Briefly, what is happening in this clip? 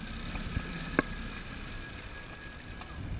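Small tiller-steered outboard motor running as the skiff motors along, a steady low hum with a faint whine that comes and goes, and a few short knocks.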